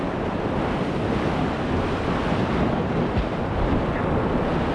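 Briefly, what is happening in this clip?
Whitewater rushing and churning steadily in a surfing hole, heard close up from a kayak sitting in it.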